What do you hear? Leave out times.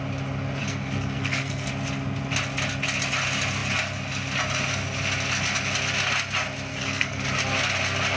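Bugnot BVE 55 diesel branch chipper running steadily while pine branches are fed in and chipped, with cracking and crunching of wood.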